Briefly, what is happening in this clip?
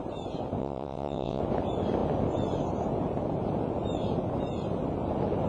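Wind buffeting an outdoor webcam microphone, a steady rushing that swells and eases.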